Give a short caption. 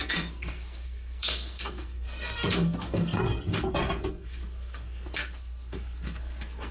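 Metal tools and fittings being handled and moved about: irregular clanks, clinks and knocks, a few louder ones, over a steady low hum.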